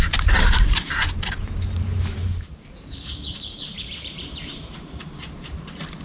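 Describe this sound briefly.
Handling rustle and crunching of dry twigs and forest litter as a wooden bird feeder is hung on a sapling.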